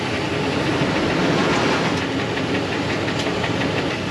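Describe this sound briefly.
A truck engine runs steadily.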